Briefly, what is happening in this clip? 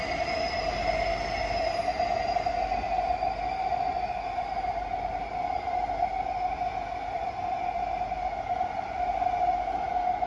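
Inside a moving SMRT C151B metro car (Kawasaki–CSR Sifang): continuous wheel-and-track running noise with a steady mid-pitched tone over a low rumble.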